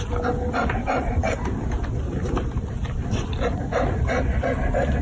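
Shar-pei bitch panting in short, quick breaths while in labour, as a puppy in its sac is being pushed out. The breaths come in two runs: a few about half a second in, then a faster run near the end.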